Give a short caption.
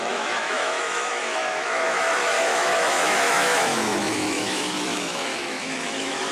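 Chevrolet Cavalier Z24 drag car's engine running hard as the car accelerates down the strip.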